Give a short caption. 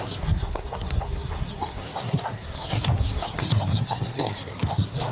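Domestic chicks peeping, a rapid, continuous string of short high chirps, with a hen clucking among them and some low thumps and rustling.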